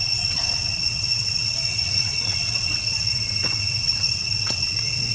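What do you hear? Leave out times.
Steady, high-pitched insect drone holding one unbroken tone, over a low rumble, with a few faint clicks.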